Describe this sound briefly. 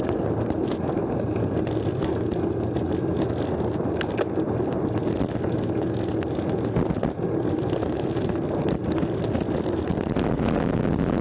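Road bike juddering and rattling hard over cobblestones, with many knocks and wind on the microphone.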